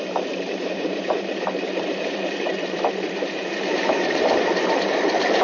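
A small narrow-gauge steam locomotive running with its train, a steady noise of engine and wheels with scattered clicks. It grows louder over the last couple of seconds.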